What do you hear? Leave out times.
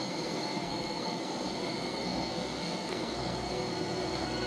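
Jet airliner noise: the steady rumble of the cabin.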